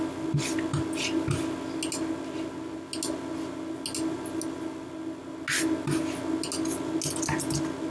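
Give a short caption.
Typing on a computer keyboard. A few scattered clicks come first.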